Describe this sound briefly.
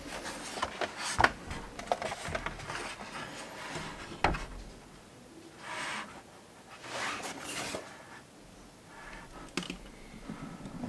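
Handling noises from an open sheet-metal NVR case being moved about: a few sharp clicks and light knocks with soft rustles between them.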